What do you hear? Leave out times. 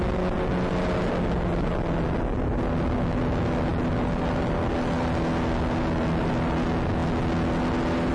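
Open-wheel race car's engine running hard under full load, heard onboard.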